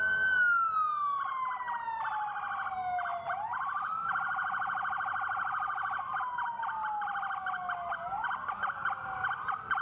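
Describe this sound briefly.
Emergency-vehicle sirens driving by.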